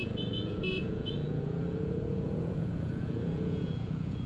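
Riding on a Honda PCX150 scooter: a loud, steady rumble of engine and road noise, rising a little in pitch around the middle. In the first second or so there are several short horn beeps.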